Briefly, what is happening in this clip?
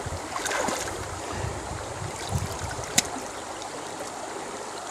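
Shallow creek water running steadily.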